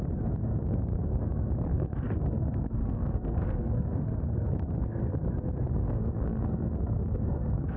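Motorcycle riding on the road: a steady run of engine and road noise, heavily buffeted by wind on the action camera's microphone, with a few short gusts.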